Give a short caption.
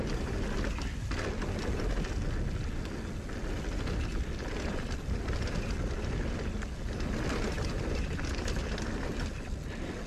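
Mountain bike riding fast down a rocky dirt trail: wind buffeting the microphone over a steady rumble of tyres on loose dirt and stones, with frequent rattles and knocks from the bike over bumps.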